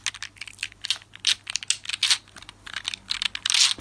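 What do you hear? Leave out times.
Atomic fidget ball squeezed and worked in the hand, its hard glossy balls clicking and clacking against each other.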